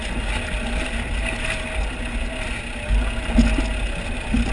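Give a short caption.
Land Rover Discovery TD5's five-cylinder turbodiesel running steadily at low revs as the vehicle crawls over loose rock and mud, picked up by a camera mounted outside beside the front wheel.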